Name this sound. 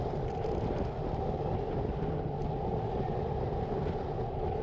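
engine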